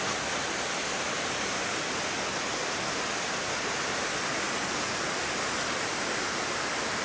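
Steady rush of flowing stream water, with one sharp click right at the start.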